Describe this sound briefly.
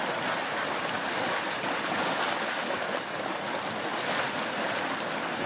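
Mud Volcano hot spring: grey acidic mud boiling and churning in its pool while steam pours from the vent in the cavern wall. The noise is a steady rush with small irregular surges.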